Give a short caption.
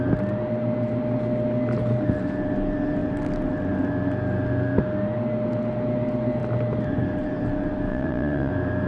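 Shark upright vacuum cleaner running on carpet.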